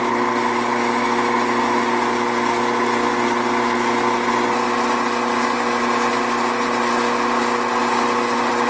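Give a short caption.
Small benchtop metal lathe running steadily with a motor whine and hum while it drills and turns aluminium bar stock.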